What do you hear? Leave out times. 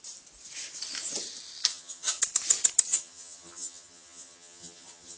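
Basenji puppies, almost six weeks old, tussling with a plush toy on a blanket: small dog noises mixed with scratching and rustling on the fabric.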